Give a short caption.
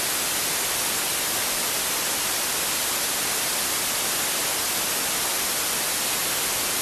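Loud, steady static hiss like white noise, filling the whole sound evenly.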